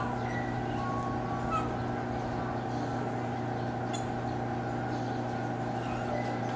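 Steady low machine-like hum, with a few short high chirps over it.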